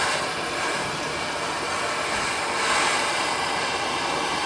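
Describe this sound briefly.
Handheld propane torch burning with a steady hissing roar as its flame heats a seized steering pitman arm so it will expand and release from the shaft.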